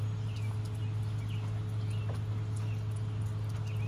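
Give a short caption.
A steady low hum, with faint bird chirps and scattered light taps from a dog moving about inside a wire kennel pen on a wooden deck.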